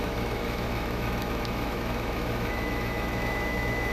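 Steady low mechanical hum of running equipment. About two-thirds of the way in, a Testo clamp meter's continuity beeper starts a steady high-pitched tone, sounding continuity from the compressor's capacitor terminal to ground: the compressor winding is shorted to ground.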